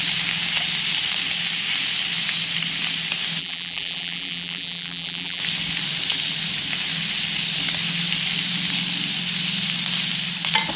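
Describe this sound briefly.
Summer forest insects buzzing steadily.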